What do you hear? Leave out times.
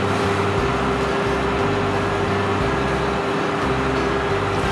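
A motor running steadily, an even mechanical drone with a constant hum that does not change.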